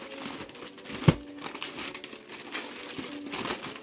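Shiny metallic gift-wrapping paper crinkling and rustling as a large present is torn open, with a single sharp thump about a second in.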